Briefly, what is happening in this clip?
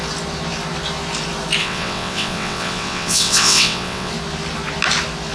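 Close-miked eating sounds from hand-eating.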